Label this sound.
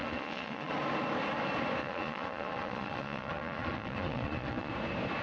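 jet engine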